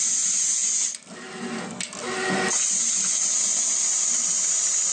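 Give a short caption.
Richpeace automatic pattern sewing machine running as it stitches a shoe upper through a template.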